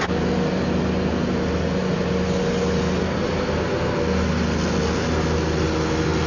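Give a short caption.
Diesel excavator engines running steadily, a deep even drone with several held engine tones.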